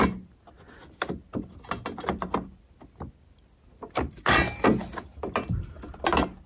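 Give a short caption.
Metal drip-tray grille of a Philips espresso machine being picked up and set down onto the drip tray: a series of light clacks and knocks.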